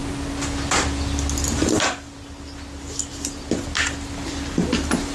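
Small metal clicks and taps from handling a camera shutter assembly and its screw and tab with fine tools. Two sharper clicks come about a half and one and a half seconds in, followed by a few lighter ticks.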